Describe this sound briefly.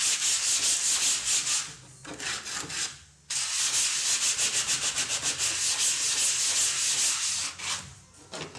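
Sandpaper on a hand block rubbed rapidly back and forth over a white-primed wooden panel, sanding the gesso ground smooth.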